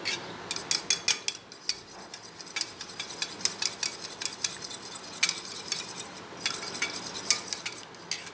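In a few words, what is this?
spoon and bowl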